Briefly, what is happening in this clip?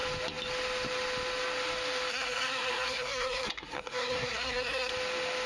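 Vacuum cleaner running steadily with a constant whine, drawing air through the pipe of a homemade vacuum railway.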